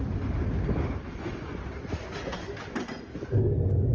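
Theme-park ride vehicle clattering along its rail track, with a heavier low rumble setting in about three and a half seconds in.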